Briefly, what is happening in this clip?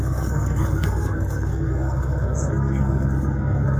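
Car engine and road noise heard from inside the cabin while driving.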